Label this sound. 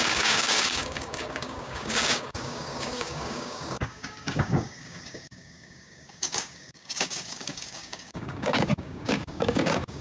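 plastic packaging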